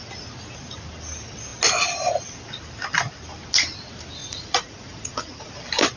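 Metal spoon clinking and scraping against a china plate while scooping rice: a handful of separate sharp clinks, the loudest about one and a half seconds in with a short ring, then others about three and a half, four and a half and five and a half seconds in.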